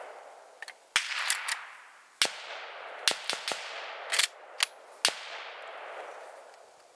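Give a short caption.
12-gauge bolt-action shotgun, a J.C. Higgins 583.20, firing several shots with shot pellets clanging on steel plates.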